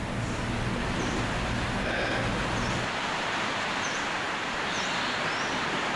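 Beach ambience of surf washing in, with faint short bird chirps several times. A low room hum drops out suddenly about halfway through, and there is one brief louder sound about a third of the way in.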